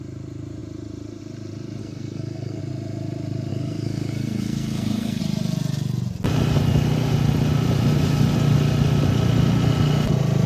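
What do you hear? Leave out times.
Motorcycle engine. The bike approaches, growing steadily louder.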